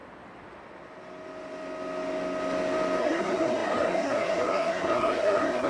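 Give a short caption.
Railway trains.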